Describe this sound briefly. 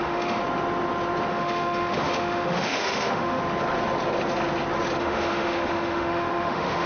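Cabin sound of a route bus under way: a steady running drone with a few held tones from the engine and drivetrain, and light rattling of interior fittings.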